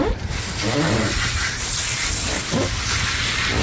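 Pressure hose spraying water onto a gutted barracuda on a cleaning table, a steady hiss that starts about half a second in, rinsing the blood out of the fish's body cavity.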